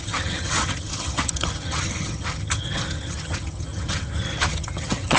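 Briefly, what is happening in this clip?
Footsteps of a person walking along a dirt woodland path strewn with leaves, in a steady soft rhythm.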